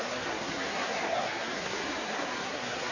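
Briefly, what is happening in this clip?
River water rushing steadily over a shallow, rocky riffle, close to the microphone: an even, unbroken rush.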